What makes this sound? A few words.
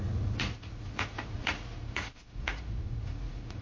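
potato masher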